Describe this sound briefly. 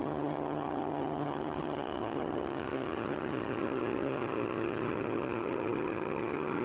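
Tokyu 8500 series commuter train running, heard from inside the passenger car: a steady rumble of wheels and running gear, with a low whine that slowly drifts up and down in pitch.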